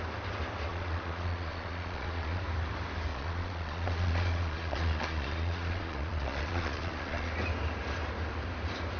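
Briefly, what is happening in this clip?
Freight train of covered hopper wagons rolling past, steel wheels clattering over the rail joints, over a steady low rumble.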